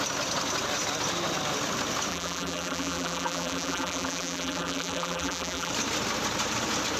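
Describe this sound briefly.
A 480 tractor's diesel engine runs steadily under load as it pulls a wheat reaper through standing wheat, mixed with the chatter of the reaper's cutting blades.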